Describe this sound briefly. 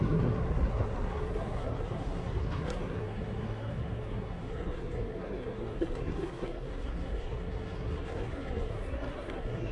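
Street traffic.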